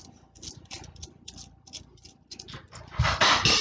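Copper pennies clicking against one another as they are pushed around and sorted by hand on a cloth, a string of short light clicks, then a louder, noisy burst lasting under a second near the end.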